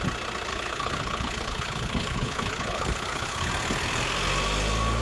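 A motor vehicle engine running steadily, over a constant background rush. A deeper engine hum comes in and grows louder about four seconds in.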